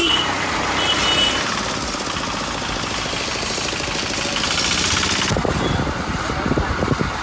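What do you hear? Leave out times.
Street traffic heard from a moving scooter: steady road and wind noise.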